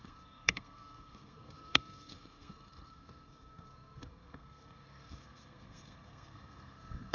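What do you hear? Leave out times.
Plastic clips of a Tesla Model 3's cowl vent cover snapping into place as the cover is pressed down.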